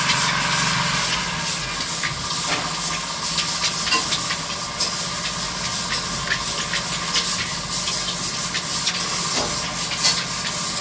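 Marker being wiped off a whiteboard by hand: a run of short, irregular rubbing strokes over a steady background hiss and low hum.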